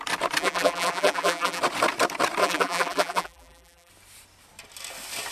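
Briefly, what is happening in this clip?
Dry coconut half being scraped on a turamani, a traditional hand coconut grater.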